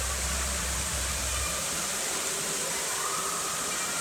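Waterpark pool ambience: a steady rush of running and splashing water with a faint hubbub of distant voices. A low hum runs underneath and stops about one and a half seconds in.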